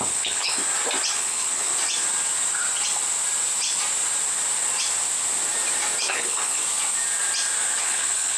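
A steady high-pitched chorus of insects, with faint scattered clicks and taps from small hand work: gluing and packing sawdust into the lead holes of a small wooden lure body.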